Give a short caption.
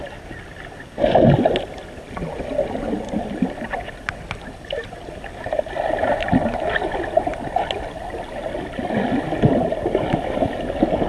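Water sloshing and gurgling as heard by a camera held underwater.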